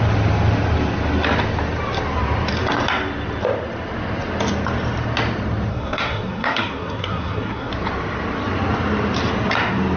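Irregular metal clicks, taps and knocks as the outer side cover of a Royal Enfield Bullet 350 cast-iron engine is handled and pushed back into place over the kick-start side, with a steady low hum underneath.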